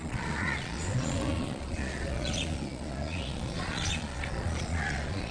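Kittens giving several short, high mews while being offered raw fish, over a steady low background rumble.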